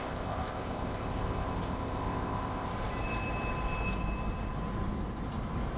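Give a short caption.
Two CSX EMD diesel locomotives backing slowly, their engines giving a steady low rumble.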